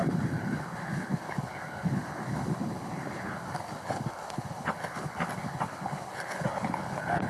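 Irregular muffled thuds with faint calls in the background, a few small clicks, and one sharp loud knock shortly before the end.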